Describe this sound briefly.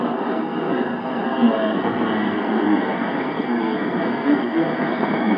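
Shortwave AM reception from a Yaesu FRG-7 receiver's loudspeaker, tuned to Radio Vanuatu on 9960 kHz: a weak signal, mostly steady static hiss with the broadcast faintly under it.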